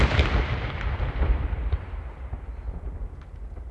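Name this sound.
firecracker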